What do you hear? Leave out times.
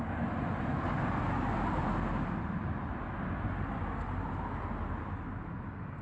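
Steady outdoor background rumble with no speech, swelling and fading a few times.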